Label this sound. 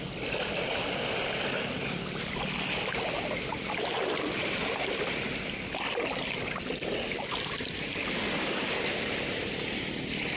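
waves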